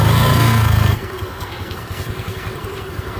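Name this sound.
scooter engine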